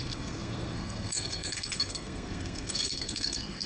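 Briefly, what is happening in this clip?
Keys or metal gear on a walking police officer's belt jingling in short bursts with his steps, with small clicks between the bursts.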